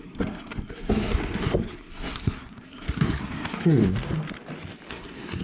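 Packaging being handled, rustling and crinkling, with scattered clicks. A brief voice-like sound with falling pitch comes about three and a half seconds in.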